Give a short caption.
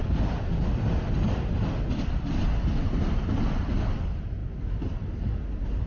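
CSX autorack freight train rolling past.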